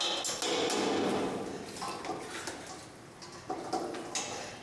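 Metal pot knocking and scraping against a stainless steel bowl as food is tipped out of it, with a loud clank about half a second in that rings on, then lighter knocks further on.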